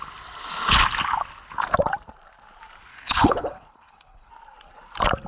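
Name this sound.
water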